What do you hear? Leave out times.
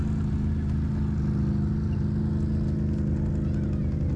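ATV engine running at a steady low speed, heard from the rider's seat.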